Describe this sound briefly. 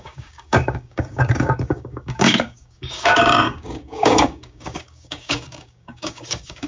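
A glass jar of sugar being handled: scattered knocks and clinks against the glass.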